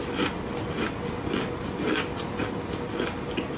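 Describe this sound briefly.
Chunks of ice coated in matcha and milk powder being bitten and chewed: irregular crisp crunches and crackles, with a few louder cracks.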